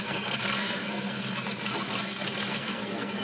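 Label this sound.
truck engine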